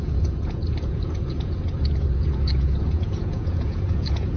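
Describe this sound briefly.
A kitten lapping water from a plastic bucket.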